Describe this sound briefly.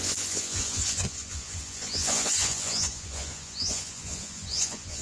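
Hands scraping and crumbling dry, crumbly soil around wild yam roots.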